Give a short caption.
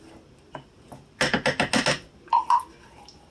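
Wooden spoon scraping and knocking inside a small metal can while thick tomato sauce is spooned out into a crock pot. The sound comes as several short runs of quick clacks with quiet gaps between them.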